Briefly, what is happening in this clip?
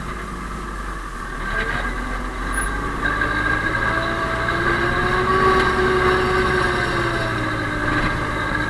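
DT-75 crawler tractor's diesel engine running steadily under load as its blade pushes snow, heard from inside the cab.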